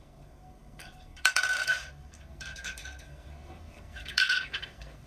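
Handheld plastic baby toy rattling with a jingly clink, in two short shaken bursts and a few lone clicks.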